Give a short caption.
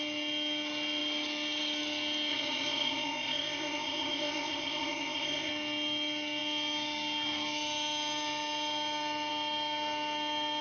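CNC router spindle running at steady speed with an even whine while a 6 mm PLEXITOP router bit mills through a 6 mm polycarbonate sheet in a single roughing pass, with a hiss of cutting noise over the whine.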